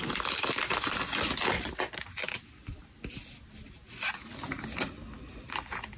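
Baseball cards being handled and shuffled on a playmat: a busy run of papery rustles and light taps for about three seconds, then only scattered, softer ones.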